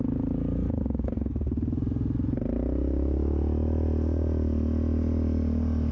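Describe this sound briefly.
2021 Yamaha Grizzly 700 ATV's single-cylinder four-stroke engine, fitted with a slip-on exhaust, running under way with its pitch rising and falling as the throttle changes.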